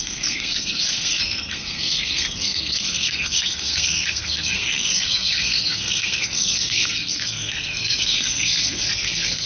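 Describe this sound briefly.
Many small pet birds chirping and chattering non-stop, a dense high-pitched chorus of overlapping calls.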